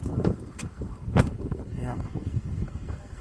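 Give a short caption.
A pickup truck's door being handled: a series of sharp clicks and knocks.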